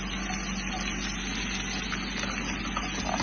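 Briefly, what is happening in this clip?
Crumbled tofu frying in oil in a cast iron skillet: a steady sizzle over a low, even hum, with a few faint clicks.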